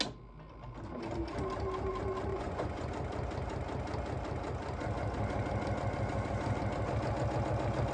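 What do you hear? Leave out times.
Computerized sewing machine stitching a seam: after a few light clicks.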